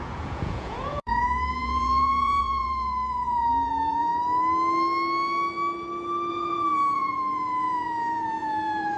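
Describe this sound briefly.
Fire truck siren wailing in long rising and falling sweeps, the pitch sliding slowly down after each peak, over the trucks' engine noise.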